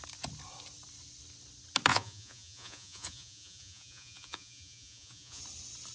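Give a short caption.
A knife and hands work meat out of a snapping turtle's shell: scattered soft clicks and scrapes.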